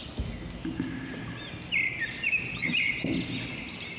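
A bird chirping over and over, with short rising-and-falling calls and a few held, buzzier notes in the middle. A couple of soft knocks come about half a second in and near three seconds as chopped garlic is dropped into the kadhai of hot oil.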